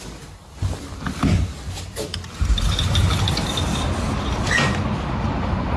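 A sliding balcony door clunks and knocks as it is opened, the loudest knock a little under one and a half seconds in. From about two and a half seconds in, a steady low rumble of outdoor city noise and wind takes over, with one more knock about four and a half seconds in.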